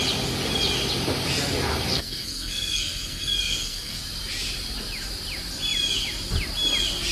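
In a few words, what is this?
bird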